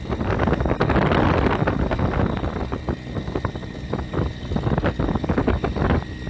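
Wind buffeting the microphone over the rumble of an off-road vehicle driving across sand, with many short knocks and rattles.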